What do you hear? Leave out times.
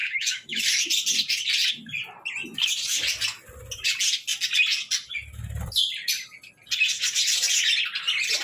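A flock of budgerigars chattering and warbling, a busy stream of chirps and squawks that breaks off only for brief pauses. A few brief low thumps come through here and there.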